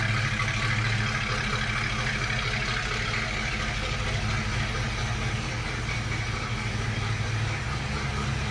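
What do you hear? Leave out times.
1966 Ford Mustang's 289 four-barrel small-block V8 idling steadily, still warming up after a cold start.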